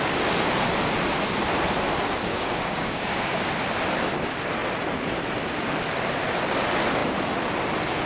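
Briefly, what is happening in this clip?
Airflow rushing over the microphone of a HawKeye Firefly Q6 action camera riding on an unpowered radio-controlled slope glider in flight.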